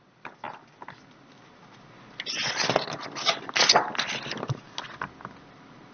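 Paper pages of a picture book being turned by hand: a few light taps, then rustling and sliding of paper, loudest in the middle.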